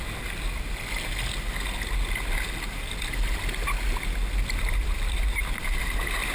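River water rushing and lapping around kayak hulls in a fast current, with a few light paddle splashes.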